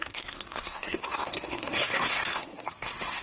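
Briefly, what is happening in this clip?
Close-miked chewing and crunching of a fried chicken and fries meal.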